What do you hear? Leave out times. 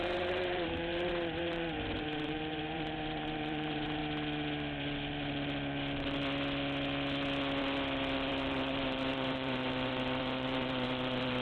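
Aprilia SXV supermoto's V-twin engine running hard on track, heard from onboard.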